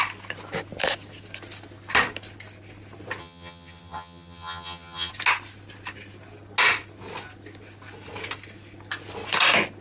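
A rolling pin knocking and clattering against a kitchen countertop: a handful of sharp, irregular knocks, the loudest about half a second in and about six and a half seconds in.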